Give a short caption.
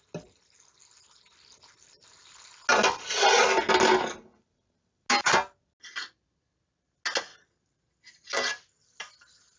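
Stainless steel cooking pot, lid and long spoon clinking and scraping in a series of separate bursts as the curry is covered, uncovered and stirred.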